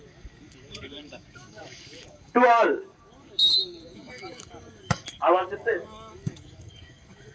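Volleyball being played outdoors: men's shouts from the court and sideline, a brief high whistle just before three and a half seconds in, then a few sharp smacks of the ball being struck in the second half.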